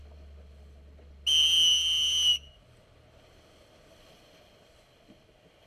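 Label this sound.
whistle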